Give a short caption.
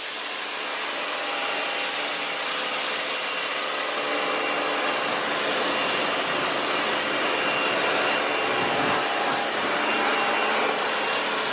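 Pressure washer running, its jet of water hissing and spattering against a car's paintwork and glass as it rinses off a spray-on ceramic foam, with a faint steady machine hum underneath.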